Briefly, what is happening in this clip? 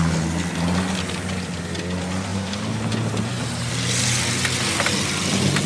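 Race-car engines on a dirt track.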